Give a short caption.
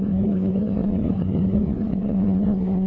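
Renault Clio 172's 2.0-litre four-cylinder engine running hard under load on track, heard from inside the cabin over tyre and road noise.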